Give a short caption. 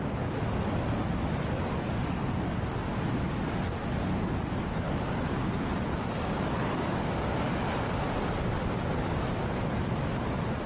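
Heavy ocean surf breaking and washing against granite rocks, a steady loud rush, with wind buffeting the microphone.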